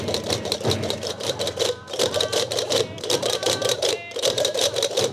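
Gomeran chácaras, large wooden castanets, clattering in a fast, even rhythm together with rope-tensioned tambores (drums) beating along.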